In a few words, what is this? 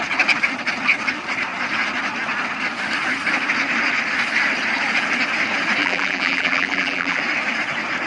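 duck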